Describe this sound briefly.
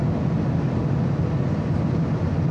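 Steady cabin noise of an Airbus A320-214 airliner on approach: its CFM56 turbofan engines and the airflow over the fuselage give a loud, even rush with a faint steady hum.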